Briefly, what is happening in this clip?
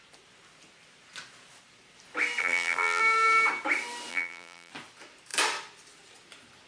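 Stima CMP thermal ticket printer feeding and printing ticket stock.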